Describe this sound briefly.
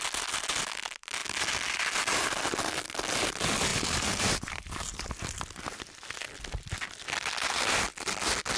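Hook-and-loop (Velcro) strips being pulled apart, a loud, crunchy crackling rip that runs almost without a break.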